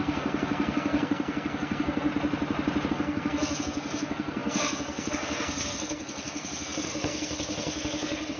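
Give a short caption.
Engine-driven homemade circular sawbench running steadily while its blade rips coconut-palm wood.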